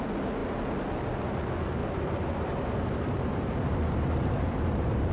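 Deep rumbling roar of the Vulcan Centaur rocket in ascent, its two BE-4 engines and two solid rocket boosters burning at full thrust, with a faint crackle, growing louder toward the end.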